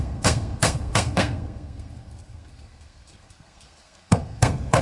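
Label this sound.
hammer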